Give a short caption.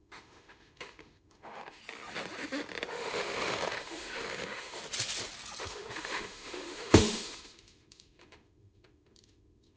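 A rubber modeling balloon handled and emptied over a glass bowl of glue.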